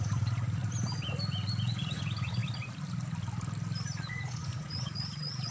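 Brown-chested jungle flycatcher singing quick runs of short, high whistled notes over the steady rush of stream water.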